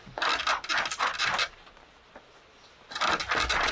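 Rabbit hide rubbed back and forth over a taut wire cable, a scratchy rubbing in two bouts: one lasting about a second and a half, then a second starting about three seconds in. The hide is being worked over the cable to break its stuck fibers apart and soften it.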